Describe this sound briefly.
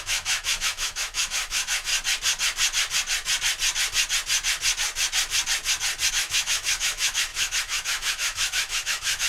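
Small wooden blocks sanded by hand, rubbed back and forth on a flat sheet of sandpaper in quick, even strokes.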